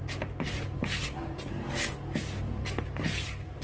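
A fork scraping around a plastic mixing bowl, stirring dry flour in quick strokes, about two to three scratchy swishes a second.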